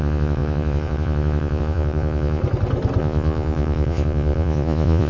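Motorcycle engine running steadily with a rapid, even exhaust beat.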